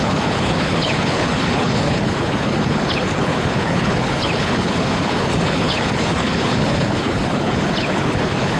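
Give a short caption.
Outdoor ambience.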